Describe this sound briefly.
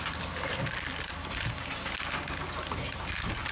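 Plastic 3x3 Rubik's cube turned by hand, its layers clicking and rattling at irregular intervals as the faces are twisted.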